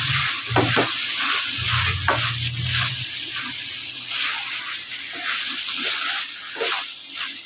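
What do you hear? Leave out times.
Bitter gourd and chana dal frying in a pan, with a steady sizzle, while a spatula stirs and scrapes against the pan in frequent short strokes.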